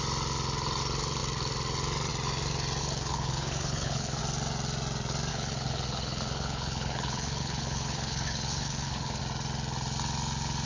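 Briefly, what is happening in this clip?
Small petrol engine of a walk-behind rotary tiller running steadily as its tines churn through soil.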